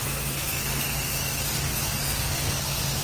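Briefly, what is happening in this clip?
Pressure washer wand spraying a high-pressure jet of water onto wet concrete, a steady hiss over a steady low hum from the pressure washer's motor.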